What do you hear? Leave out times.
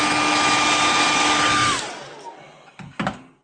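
Handheld hair dryer blowing steadily, its motor whine rising as it spins up, drying freshly airbrushed paint on a lure.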